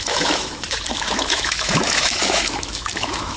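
Water splashing and trickling in small, irregular splashes.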